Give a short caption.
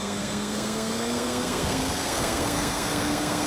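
ParkZone P-47 RC model's electric motor and propeller whining steadily in flight, heard close up from a camera on the airframe, with wind rush underneath.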